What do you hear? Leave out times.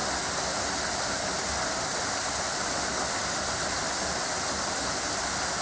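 Lichtenhain Waterfall rushing steadily down over rocks.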